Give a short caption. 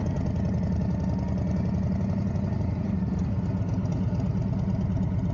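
Harley-Davidson FXDR 114's Milwaukee-Eight 114 V-twin running steadily at low speed, heard close up from a camera mounted on the bike.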